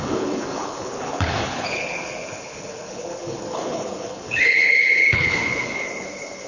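Referee's whistle blown twice: a short steady blast about one and a half seconds in, then a longer, louder blast about halfway through. A single sharp ball thud on the hall floor comes just before the first blast.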